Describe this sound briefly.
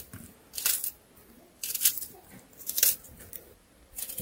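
Small knife cutting through a peeled raw onion held in the hand.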